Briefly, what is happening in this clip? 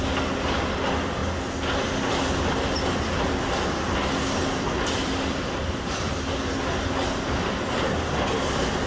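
Shake table driving a full-scale two-story steel moment frame through simulated earthquake shaking.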